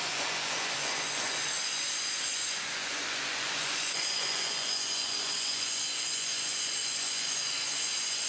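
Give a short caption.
Power grinding and cutting on the steel plates of a steam locomotive's inner firebox: a loud, steady noise with a high ringing whine, as the corroded plates are cut out for replacement.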